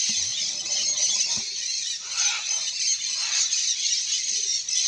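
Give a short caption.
Large flock of dusky-headed parakeets calling together: a dense, continuous chorus of shrill, high-pitched screeches and chatter.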